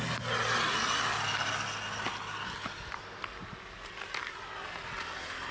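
A motor vehicle passing close by: a low engine hum whose pitch drops slightly about half a second in, with tyre hiss that swells and then fades. Scattered sharp clicks and taps run through it.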